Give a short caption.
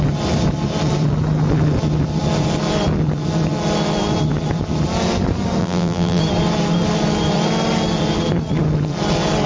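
Multirotor drone's electric motors and propellers heard from its onboard camera: a steady buzzing whine that rises and falls in pitch as the drone manoeuvres, with wind buffeting the microphone.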